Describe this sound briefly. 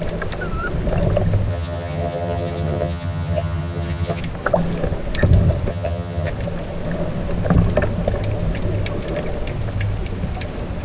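Muffled underwater sound picked up by a camera in its waterproof housing: water noise with a low rumble and scattered faint clicks.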